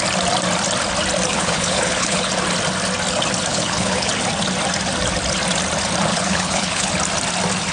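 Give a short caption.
Water trickling and splashing steadily as it spills from bowl to bowl down a copper-bowl cascade fountain and falls into the basin.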